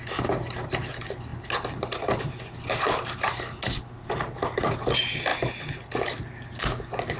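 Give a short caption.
Hands unwrapping and opening a sealed cardboard trading-card box, with scissors taken to the plastic shrink-wrap, the wrap crinkling, and the cardboard flaps and foil-wrapped packs being handled. It is a busy run of rustles, crinkles and light knocks.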